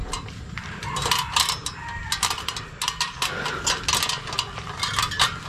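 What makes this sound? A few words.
clinking objects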